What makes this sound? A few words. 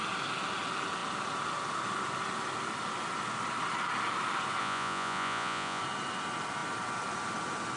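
helicopter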